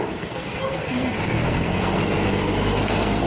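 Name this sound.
engine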